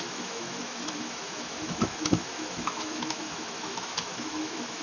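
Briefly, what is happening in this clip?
Plastic clicks and taps as a ring light is handled and fitted onto a tripod's mounting head, scattered irregularly.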